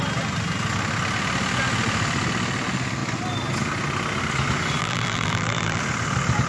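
Vehicle engines idling close by in stop-and-go street traffic. The nearest engine gives a steady, rapid low pulsing that grows stronger near the end.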